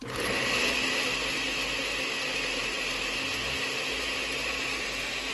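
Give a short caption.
Philco All in One Maximus food processor's motor running with the citrus-juicer cone fitted.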